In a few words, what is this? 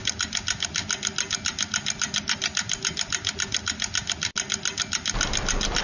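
clock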